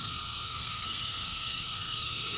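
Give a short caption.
Garden hose spray nozzle running water into a 2-gallon plastic pump sprayer, filling it: a steady rushing hiss.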